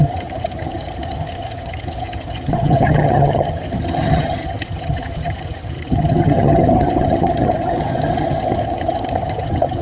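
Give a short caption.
Scuba diver breathing through a regulator underwater.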